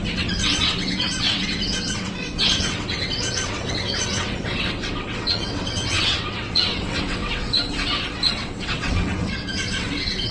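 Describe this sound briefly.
A flock of giant zebra finches calling.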